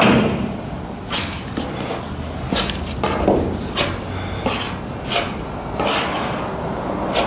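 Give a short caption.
Plastic spreader scraping and slapping body filler across a car's steel roof: a run of short, irregular strokes, each a brief scrape or tap.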